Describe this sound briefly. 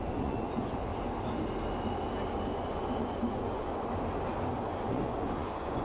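London Underground Victoria line train heard from inside the carriage while running through the tunnel: a steady, loud rumble and roar of wheels on rail.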